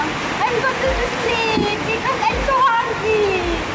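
A voice talking or singing indistinctly in short broken phrases over a steady rushing noise.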